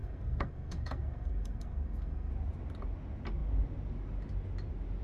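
Coil winding machine laying fine copper wire onto a transformer bobbin: irregular light clicks and ticks over a low steady rumble.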